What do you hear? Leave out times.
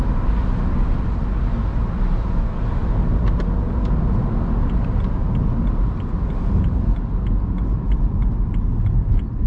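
A BMW 330d E93 convertible's 3.0-litre six-cylinder diesel pulling away and accelerating, its note rising and dropping as it shifts gears, heard from inside the open-top cabin under steady wind and road rumble.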